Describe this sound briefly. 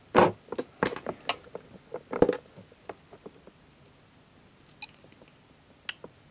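Clicks and knocks from handling test probes and a capacitor.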